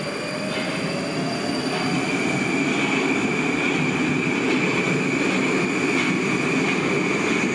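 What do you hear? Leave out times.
Moscow metro train running, with a steady rumble of wheels on rails.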